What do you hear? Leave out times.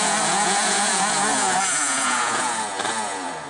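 Drag-racing moped engine accelerating hard.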